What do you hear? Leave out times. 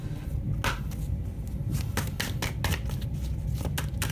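A deck of cards handled and shuffled by hand: a long run of quick card clicks and flicks.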